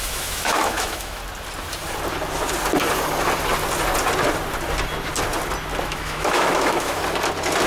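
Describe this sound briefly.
Long strips of split green bamboo rustling, scraping and clattering against each other and the van's floor as they are pulled in and coiled, with sharp clicks scattered through.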